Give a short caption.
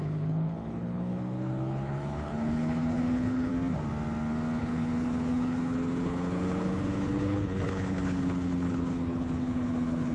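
Engine of a vehicle lapping a race track at speed.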